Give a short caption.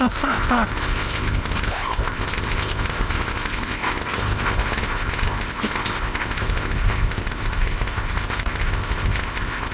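Mountain bike rolling down a rough trail, with a steady rumble of wind on the camera microphone and the rattle of tyres over the ground.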